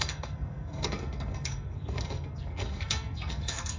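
Stainless steel bolt being unscrewed by hand from a gate lock's metal case, its threads giving irregular metallic clicks and scrapes as it turns out.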